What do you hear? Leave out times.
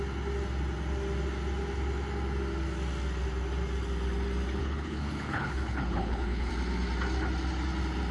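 Heavy diesel engine of an excavator or dump truck running steadily.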